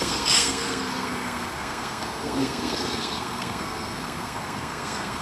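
Distant city traffic: a steady low hum of cars on the street far below.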